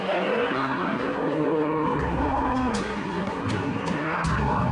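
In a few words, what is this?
cattle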